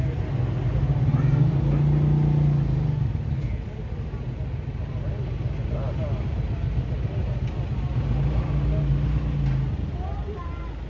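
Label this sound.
vehicle engine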